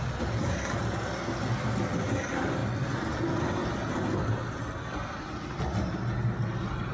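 Skateboard wheels rolling on concrete with a steady low rumble that slowly fades as the board moves away, with a couple of faint clicks.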